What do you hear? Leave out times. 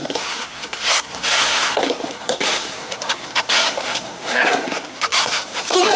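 A soft tennis rally.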